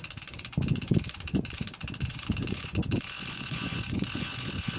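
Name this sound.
fishing reel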